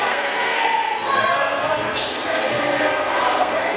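Volleyball rally in an echoing gym: the ball being bumped and hit, with a sharp hit about two seconds in, over players and spectators calling out throughout.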